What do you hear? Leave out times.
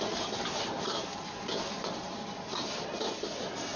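Metal ladle clanking and scraping against a large iron wok as noodles and cabbage are stir-fried over high heat, with a steady sizzle.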